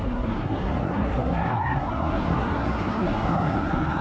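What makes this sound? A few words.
roller coaster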